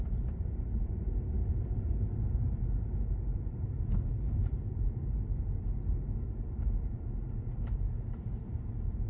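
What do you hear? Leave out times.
Car driving slowly on residential streets, heard from inside the cabin: a steady low rumble of road and engine noise, with a few faint light knocks scattered through it.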